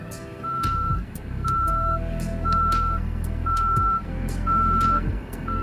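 Caterpillar 420F backhoe loader's reversing alarm beeping about once a second, each beep a single steady tone, over the backhoe's diesel engine running.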